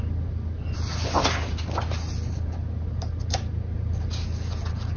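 A page of a hardcover colouring book being turned: a soft papery swish about a second in, then a few faint taps and rustles, over a steady low hum.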